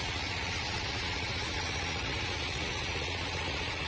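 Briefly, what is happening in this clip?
Diesel-driven band sawmill running steadily while planks of wadang timber are ripped along the blade: an even engine and saw noise throughout.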